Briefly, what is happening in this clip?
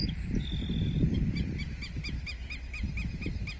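A chama-chuva (tico-tico-do-campo) singing: two high thin whistled notes.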